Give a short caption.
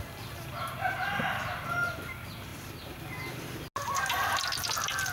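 Chickens clucking and calling in the background.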